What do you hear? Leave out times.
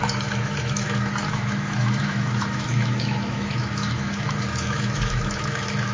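1980s Armitage Shanks Kensington low-level toilet cistern refilling through its fill valve, water rushing in with a steady hiss.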